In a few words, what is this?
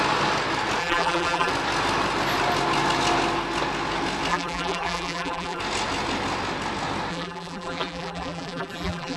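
train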